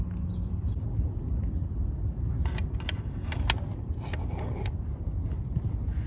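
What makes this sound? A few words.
socket wrench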